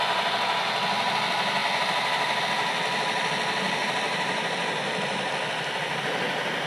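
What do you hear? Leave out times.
HO scale model freight train running along the layout track: a steady whir and rattle of the model diesel locomotives' motors and the wheels on the rails.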